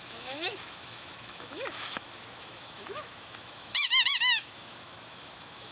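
Sharp, high-pitched squeaks: a few single ones, then a quick run of five or six about three and a half seconds in, the loudest part.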